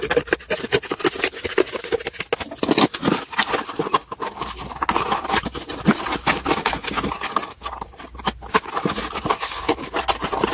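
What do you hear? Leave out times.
Scissors cutting through corrugated cardboard, a dense irregular run of crunching snips, along with the cardboard scraping and rustling as the cut panel and box are handled. A few short pauses break it up.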